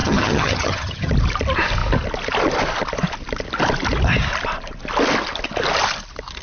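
Creek water splashing and sloshing close by as a person swims through a deep pool, in repeated surges with low thuds of water.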